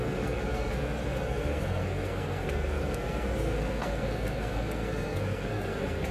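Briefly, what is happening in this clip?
Steady rumbling hiss of a pot of chicken and bamboo shoots boiling hard on the stove.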